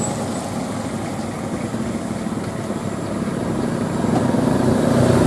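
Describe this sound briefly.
Mixed road traffic climbing a steep hill: truck, pickup and motorcycle engines working uphill in low gear, a steady engine drone. Three louder swells come as vehicles pass close by.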